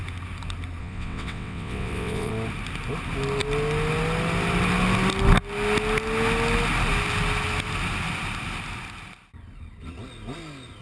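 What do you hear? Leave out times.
Triumph Street Triple R's inline three-cylinder engine accelerating hard through the gears, recorded onboard. Its pitch climbs in each gear, with two upshifts, under heavy wind noise.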